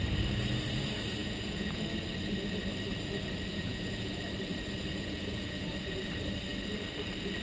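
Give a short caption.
HoverThings FPV quadcopter's NTM 28-26 1200 kV brushless motors and propellers humming steadily in flight.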